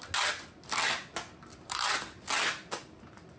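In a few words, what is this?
plastic wrap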